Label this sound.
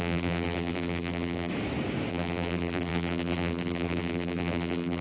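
river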